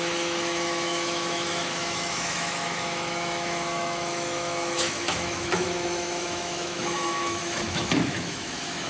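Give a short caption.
Hydraulic metal-chip briquetting press running: a steady pitched hum from its hydraulic power unit as the ram presses alloy shavings into briquettes.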